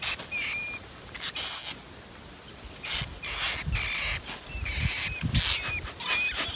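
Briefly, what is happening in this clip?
Wire-mesh cage rat traps clinking and rattling as they are handled and fitted together, with short high squeaks in between.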